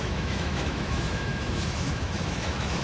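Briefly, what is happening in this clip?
Empty covered hopper cars of a freight train rolling past, with a steady low rumble of wheels on rail.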